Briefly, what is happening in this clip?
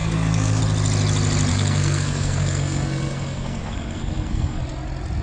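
Small propeller airplane passing low overhead.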